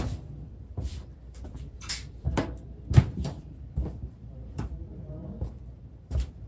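Footsteps on wooden dock planks: a series of hollow knocks, roughly one every second or less, with the loudest thump about three seconds in.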